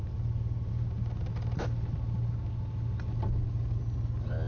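Two sharp knocks in the bass boat, about a second and a half apart, as a man bends at the console and settles into the driver's seat, over a steady low hum. A short pitched tone with several overtones sounds near the end.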